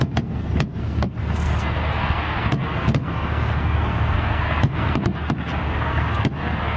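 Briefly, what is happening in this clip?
Fireworks going off in a dozen or so sharp bangs, irregularly spaced and some in quick pairs, over a steady low rumble.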